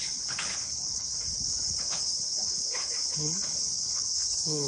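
Loud, steady high-pitched chirring of crickets. A few short sharp sounds and two brief calls falling in pitch come through about three and four seconds in.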